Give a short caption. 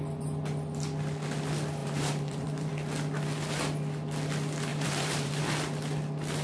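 Plastic shopping bag and clear plastic saree wrappers rustling and crinkling in irregular bursts as sarees are unpacked by hand, over a steady low hum.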